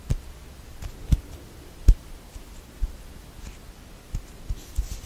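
Soft, irregular taps and thuds of fingertips and hands brushing close to the microphone and camera. About four and a half seconds in, a light brushing rustle joins them.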